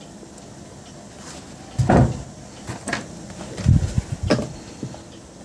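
Knocks and clunks of shoes and tools being handled at a shoe-repair workbench: one sharp knock a little over one and a half seconds in, then a short run of softer thuds about three and a half seconds in.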